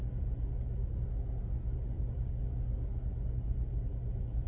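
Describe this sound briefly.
Car engine idling while stopped, a steady low rumble heard from inside the cabin.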